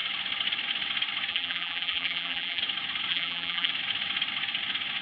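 Sound decoder (ESU LokSound) in a 1:76-scale CC 201 model locomotive playing a GE 7FDL 16-cylinder diesel engine sample at a steady idle through the model's small speaker, with little low end.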